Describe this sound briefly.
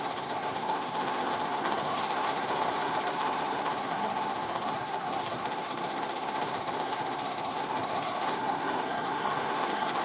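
Home-movie film projector running: a steady, rapid mechanical clatter from the film-advance mechanism with a steady whine over it, unchanging apart from slow swells in loudness.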